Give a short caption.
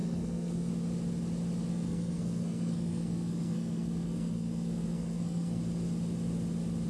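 Light aircraft's engine and propeller droning at a steady pitch, heard from inside the cabin.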